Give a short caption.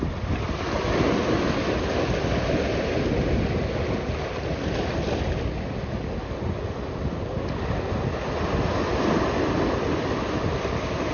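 Ocean surf: waves breaking and washing in a steady noise.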